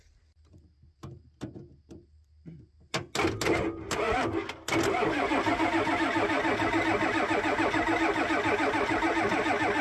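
Ford 7.3 IDI diesel V8 being cranked by its starter on a cold start. It starts in a few stuttering bursts about three and a half seconds in, then turns over steadily with a rapid, even pulsing. The engine does not catch.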